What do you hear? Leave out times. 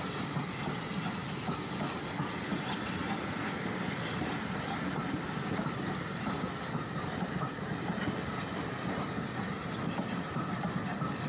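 GWR 1600 class pannier tank steam locomotive pulling away, its exhaust beating regularly with a hiss of steam.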